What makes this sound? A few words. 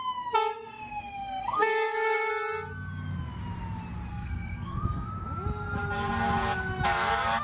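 siren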